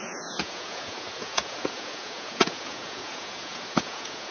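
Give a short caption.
Long-handled shovel digging into rocky, gravelly soil.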